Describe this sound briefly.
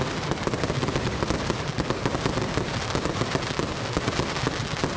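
Aerial fireworks in a finale barrage.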